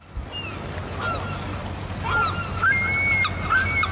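Birds calling: a string of short calls that bend up and down in pitch, coming thicker in the second half, with one held high tone about three seconds in, over a low steady hum.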